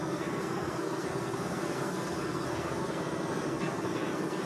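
An engine running at a steady idle, an even drone that holds the same pitch and level throughout.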